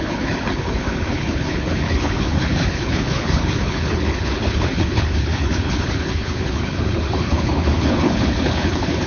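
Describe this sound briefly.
Freight train cars rolling past steadily: a continuous rumble of steel wheels on rail, with rapid clacks as the wheels cross the rail joints.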